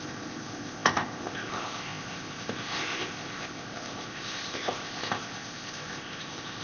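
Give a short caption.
Crumbled urad dal fritters and tomato sizzling in a stainless steel pan while a wooden spatula stirs and scrapes, with a few sharp knocks and clinks of the lid and spatula against the pan.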